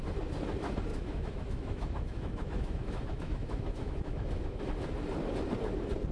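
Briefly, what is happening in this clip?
Passenger coaches of a steam-hauled heritage train running along the line, a steady loud rumble of wheels on rails with frequent clicks, heard from an open carriage window.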